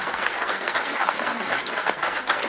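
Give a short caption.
Audience applauding after a langeleik performance.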